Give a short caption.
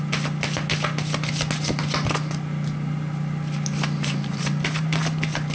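Oracle cards being shuffled and handled.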